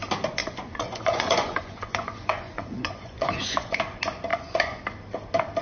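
Wooden spatula beating choux paste in a stainless steel saucepan: quick, irregular scraping and slapping strokes against the pan as the dough takes up the egg yolk.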